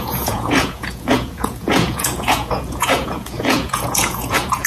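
Close-up eating sounds: chewing and biting, with irregular crunches and mouth clicks several times a second, from crisp bok choy being eaten.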